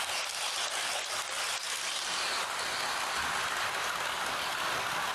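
OO gauge model train running on the layout track: a loud, steady rushing noise from its motor and wheels, with a few short clicks between about a half and one and a half seconds in.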